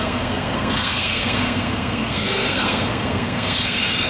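Rhythmic scraping strokes, each lasting under a second and coming about every second and a half, from a tool being worked over a raw bluefin tuna loin, over a steady low hum.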